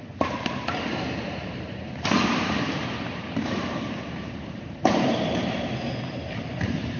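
Badminton rackets striking a shuttlecock during a rally, about six sharp hits spaced irregularly a second or so apart, each echoing in the hall.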